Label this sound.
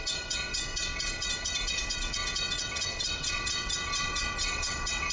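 crossing bell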